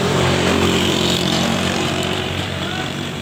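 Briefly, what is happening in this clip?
A motor vehicle passing on the road.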